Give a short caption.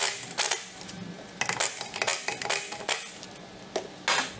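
Small metal parts clinking and rattling in the hand, such as wheel bolts being handled while a car's rear wheel is refitted to the hub. First come scattered single clinks.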